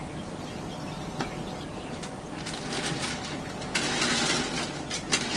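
Handling noise as a panel is worked into place on a workbench: a few light clicks and taps, then scraping and rustling with sharp knocks from about three and a half seconds in.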